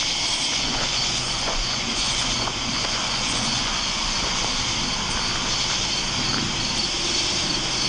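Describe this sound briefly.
Crickets and other night insects chirping in a steady high-pitched chorus.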